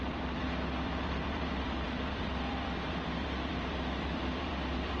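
Case tracked excavator's diesel engine running steadily while digging silt out of the riverbed: a low hum under an even rushing noise.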